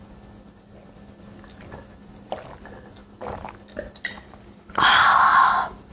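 A person chewing softly, with a few small clicks, then a loud breathy exhale lasting about a second near the end.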